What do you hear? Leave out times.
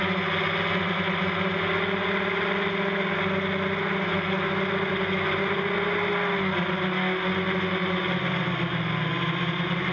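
A DJI Phantom quadcopter's four electric motors and propellers running in flight, heard close up from the drone's own camera.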